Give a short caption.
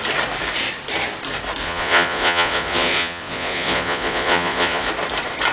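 A thin metal spatula scraping around the inside wall of an aluminium chiffon tube pan to loosen the baked cake, a busy rasping with many small clicks.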